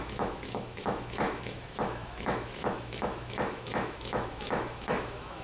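Chef's knife slicing a red onion on a cutting board: a steady run of sharp knocks of the blade on the board, about three a second, stopping near the end.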